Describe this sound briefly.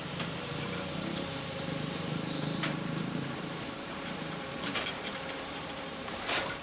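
Doosan DX220A hydraulic excavator's diesel engine running steadily under digging load.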